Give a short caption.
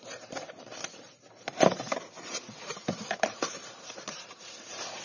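Unboxing handling noise: a small cardboard box being opened and rummaged through, with crinkling of bubble-wrap packaging.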